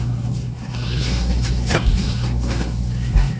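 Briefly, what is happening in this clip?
Hands rubbing shampoo lather into a wet dog's coat and paws, soft wet rubbing with a few small clicks and a light knock, over a steady low hum.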